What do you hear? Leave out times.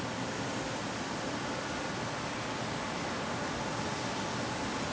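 Industrial exhaust fan running steadily: an even rush of moving air over a constant low hum.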